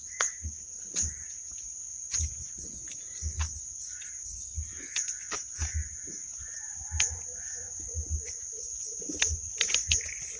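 Garden ambience: a steady high-pitched hum throughout, with faint bird calls and a quick run of low repeated notes about two-thirds through. Scattered sharp clicks and low bumps, more of them near the end.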